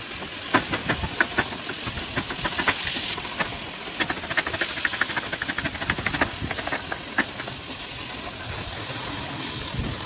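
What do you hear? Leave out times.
Oxy-fuel gas cutting torch hissing steadily as its flame cuts through thick steel plate, throwing sparks and slag.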